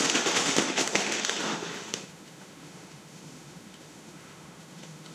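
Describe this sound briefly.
Crinkling and rustling with scattered clicks and knocks as more cheese is put on top of the baked eggplant parmesan.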